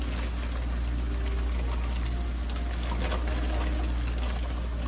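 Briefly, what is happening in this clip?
Marinated chicken pieces and mixed vegetables sizzling and crackling in a hot skillet, over a steady low hum.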